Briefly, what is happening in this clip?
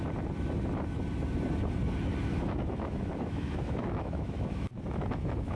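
Auto-rickshaw engine running steadily while driving, heard from inside the open cabin along with road noise.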